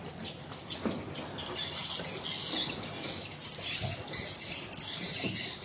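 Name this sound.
birds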